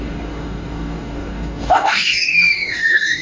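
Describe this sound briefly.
A toddler shrieking with delight.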